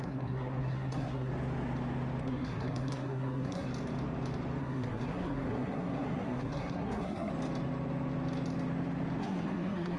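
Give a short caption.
Optare Tempo single-deck bus under way, heard from inside the passenger saloon: a steady diesel engine drone with road noise and scattered light rattles.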